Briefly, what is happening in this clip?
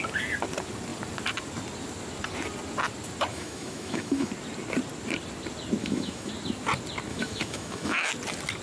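Plastic bottle being turned in the hands as its cap is screwed on: scattered small clicks and crackles of the plastic.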